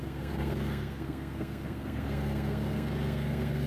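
Semi truck's diesel engine running steadily at road speed, heard from inside the cab as a low drone with road noise, a little louder in the second half.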